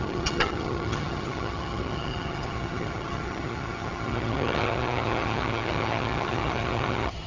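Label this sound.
hydraulic press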